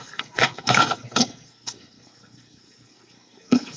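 Hard clear plastic egg-shaped toy capsule clicking and crackling as it is handled and its lid worked open: a run of sharp clicks in the first second and a half, a quiet pause, then another sharp click near the end.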